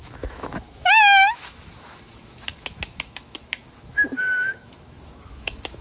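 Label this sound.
bird calls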